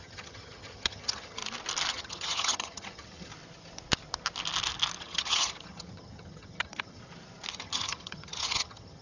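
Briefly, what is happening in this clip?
Loose pearls rattling and clicking against each other and the inside of an opened freshwater mussel shell as fingers stir through them. The clicking comes in several bursts of quick clicks with quieter gaps between.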